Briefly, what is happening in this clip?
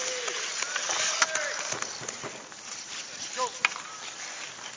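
Ice hockey played on an outdoor rink.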